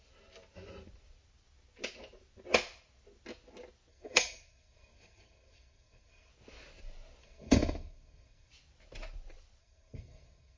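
Knocks and thuds of carpeted plywood sleeper-platform panels being handled and a folded rear seat back being swung upright in an SUV cargo area; several separate knocks, the loudest thump about seven and a half seconds in.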